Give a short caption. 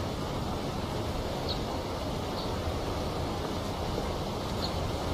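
Forest ambience.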